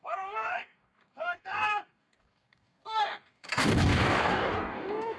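M777 155 mm towed howitzer firing once about three and a half seconds in: a sudden blast followed by a long rolling rumble that fades over about two seconds. Short shouted calls come before the shot.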